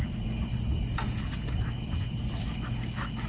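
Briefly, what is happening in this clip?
A steady high-pitched drone of night insects.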